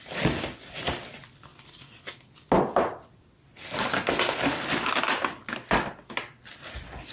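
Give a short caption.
A thin shopping bag rustling and crinkling in irregular bursts as snacks are taken out of it, with a few light knocks as items are set down on the table.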